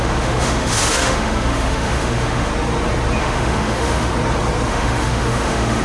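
Steady low machinery drone, like engine or ventilation noise, under hands kneading bread dough, with two brief rustles of flour and plastic about half a second in and near the end.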